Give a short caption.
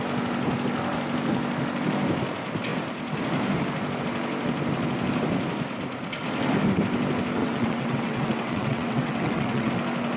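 Homemade airboat's 15 hp engine turning a 38-inch propeller on its first run, with a rush of air from the prop.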